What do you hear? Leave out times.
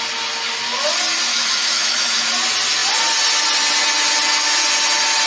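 WM210-V mini lathe spindle driven by a 750 W sewing machine servo motor, running up with a steady whirring hiss and whine.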